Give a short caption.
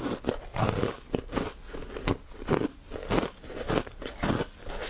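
Biting and chewing a block of ice coated in matcha powder: a dense, continuous run of crisp crunches as pieces break off between the teeth.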